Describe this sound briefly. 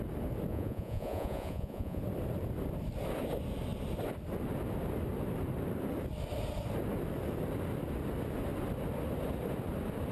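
Steady, loud wind rushing over a helmet-mounted action camera's microphone as a downhill skateboarder travels at speed on an asphalt road, with a few brief louder gusts.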